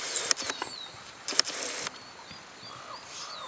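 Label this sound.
dog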